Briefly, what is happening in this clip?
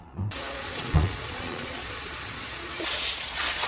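Chopped green peppers scraped off a wooden board into a frying pan.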